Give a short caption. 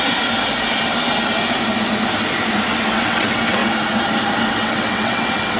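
Industrial automatic carpet washing machine running steadily, its electric brush motors and vacuum system giving an even whirring hiss, with a faint high whine that comes and goes.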